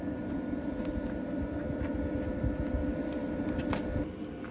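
Cooling fan of a Bestarc BTC500DP plasma cutter running steadily at idle, a hum with a few constant tones. There is a faint click about four seconds in.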